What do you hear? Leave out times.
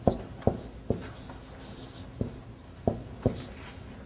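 Marker writing Arabic letters on a whiteboard: about a dozen irregular sharp taps as the tip meets the board, with faint scratchy strokes between them.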